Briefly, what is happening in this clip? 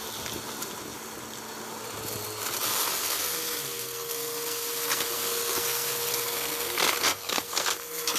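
Bissell bagless upright vacuum cleaner running on carpet, its motor a steady whine that dips briefly in pitch now and then.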